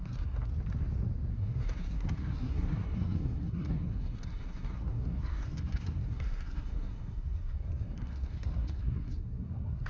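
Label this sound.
wind noise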